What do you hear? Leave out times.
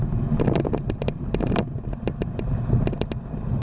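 Off-road vehicle engine running while driving over a rough dirt and gravel track, with frequent knocks and rattles from the bumpy ground.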